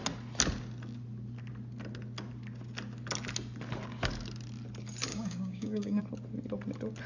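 Keys jangling on a key ring and clicking in a front-door lock as the deadbolt and knob lock are worked, with a series of sharp clicks and knocks that come thicker in the second half, under a steady low hum.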